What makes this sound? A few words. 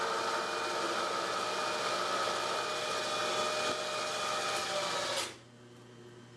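milling machine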